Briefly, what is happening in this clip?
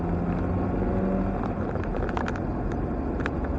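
Car driving, heard from inside the cabin.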